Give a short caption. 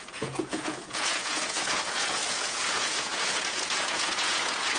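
Large rolled paper posters and their thin tissue interleaving sheets rustling and crinkling as they are unrolled, handled and rolled back up by hand.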